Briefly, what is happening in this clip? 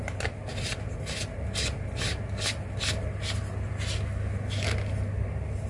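Hands handling a plastic lightstick while fitting its battery cap.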